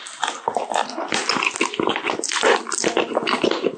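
A soft, powdered green tea mochi being pulled apart close to the microphone: a dense run of small sticky crackles and squishes as the chewy rice-cake skin stretches and tears.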